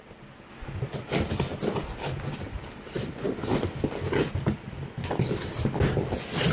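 Scissor blade slitting the packing tape along a cardboard box's seam: a run of crackling, scratchy scrapes. Near the end comes a louder rustle of cardboard as the box flaps are pulled open.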